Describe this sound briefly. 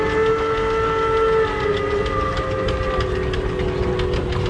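Steam traction engine's multi-chime steam whistle, a train-type whistle, blowing one long chord of several notes at once.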